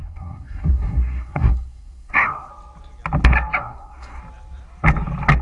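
Mountain bike rattling and knocking as it moves over rough dirt trail: sharp clunks every second or so over a low rumble.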